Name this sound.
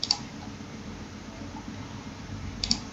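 computer mouse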